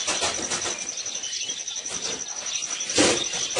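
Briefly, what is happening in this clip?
A steady, high insect trill, pulsing rapidly, under scattered crackly clicks and rustles of small onions being peeled by hand.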